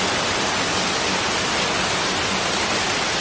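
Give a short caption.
Heavy rain falling steadily on a forest campsite, an even hiss that grows slightly louder.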